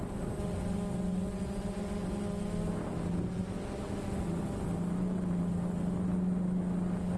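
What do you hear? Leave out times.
DJI Phantom quadcopter's brushless motors and propellers buzzing in flight, heard up close from the camera mounted on the drone.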